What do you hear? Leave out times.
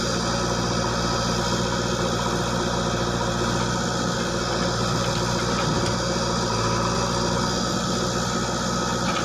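Heavy diesel engine idling steadily.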